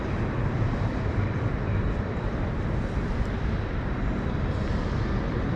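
Steady low rumble of background noise in a large hall, with a faint steady high whine above it and no distinct events.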